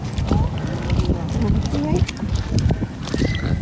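Footsteps on wet tidal mud, an irregular series of soft knocks, with faint voices in the background.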